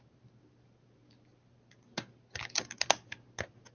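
Typing on a computer keyboard: a run of irregular, fairly quiet keystrokes starting about two seconds in.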